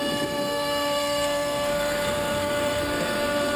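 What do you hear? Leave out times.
Electric motor and propeller of a Multiplex EasyStar model plane, recorded on board.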